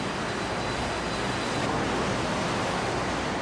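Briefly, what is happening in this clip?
Steady rushing noise of wind and sea, waves breaking along a warship's hull, heard from a ship under way.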